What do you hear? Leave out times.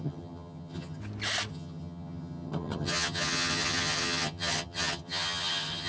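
Cordless drill/driver running in bursts while driving a screw.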